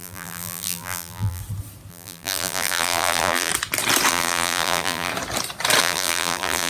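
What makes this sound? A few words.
plastic bag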